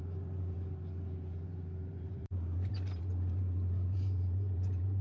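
Four-wheel-drive vehicle's engine and drivetrain running under load on a rough dirt mountain track, a steady low drone, with a brief break about halfway through.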